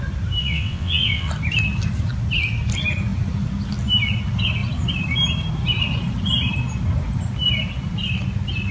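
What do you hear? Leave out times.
Short, high chirps repeated in quick clusters over a steady low hum.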